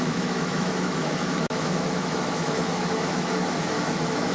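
Steady droning hum of a blower feeding air to a coal forge fire, with a split-second gap about one and a half seconds in.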